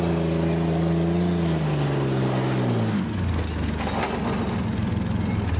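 Yamaha Rhino side-by-side's engine running at high, steady revs, then the revs fall away about one and a half to two and a half seconds in and it settles to a lower, steady run.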